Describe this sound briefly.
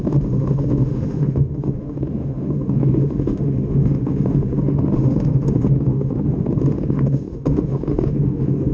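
Mountain bike riding fast down a dirt trail.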